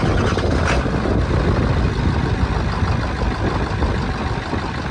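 Ford 7.3 L Power Stroke V8 turbo-diesel in a 1997 OBS Ford truck firing up: a loud burst over about the first second as it catches, then a steady idle with the typical 7.3 clatter.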